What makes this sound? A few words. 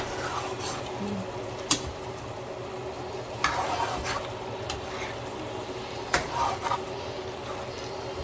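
tongs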